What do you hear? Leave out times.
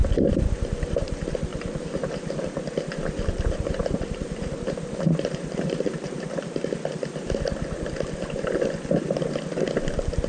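Underwater crackling: a dense, irregular patter of small clicks heard through an underwater camera.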